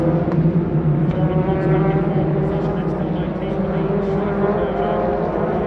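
Touring-car racing engines running on the circuit, heard as a steady pitched engine note that wavers slightly.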